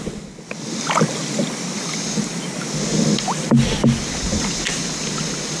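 A few sharp clicks and knocks over a faint steady hiss, from a baitcasting rod and reel being handled in a kayak.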